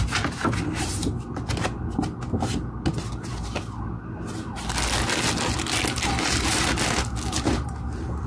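Sheets of purple card stock handled and shuffled: paper sliding and rustling against paper, busiest a little past the middle, then two sharp taps near the end as items are set down.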